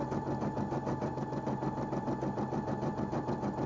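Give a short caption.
Brother M280D embroidery machine stitching out a design, running at a steady fast rate: a rapid, even rhythm of needle strokes over a motor hum.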